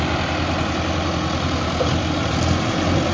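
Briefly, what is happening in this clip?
Mahindra Arjun 555 tractor's diesel engine running steadily as the tractor drives through flooded mud.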